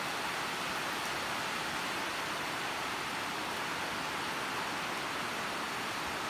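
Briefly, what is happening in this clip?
Very heavy rain pouring steadily onto a railway station's platform canopies and tracks, heard from under the roof as a dense, even hiss.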